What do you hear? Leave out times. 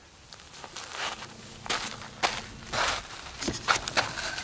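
A large sheet of wet rice paper rustling and crinkling as it is lifted and slid off a straw mat onto gravelly ground, with irregular crunching from the gravel under it. The sound is broken into scattered crackles.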